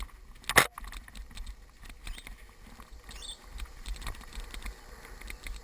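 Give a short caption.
Mountain bike riding down a dirt trail: tyres on dirt and the bike rattling, with sharp knocks over bumps.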